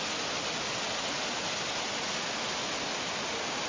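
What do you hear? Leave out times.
Cascade waterfall rushing over stepped rock slabs: a steady, even rush of white water that does not change.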